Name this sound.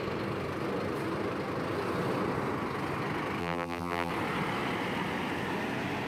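bus engine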